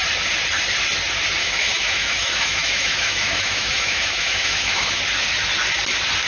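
A steady hiss with no clear source, and one sharp click about five and a half seconds in.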